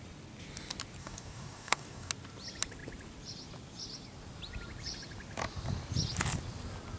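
Outdoor ambience: small birds chirping over and over, with scattered sharp clicks and a couple of soft low thumps near the end.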